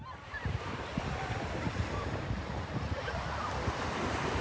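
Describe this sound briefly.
North Sea surf washing onto a sandy beach, with wind buffeting the microphone.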